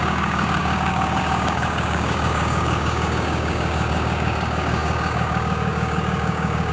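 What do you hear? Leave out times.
P-pump 24-valve 5.9 L Cummins inline-six turbo diesel idling steadily, with an even low hum.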